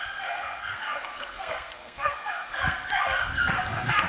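A pack of hunting hounds baying on a running track: many overlapping, drawn-out calls that fall in pitch. The calls grow louder about two and a half seconds in.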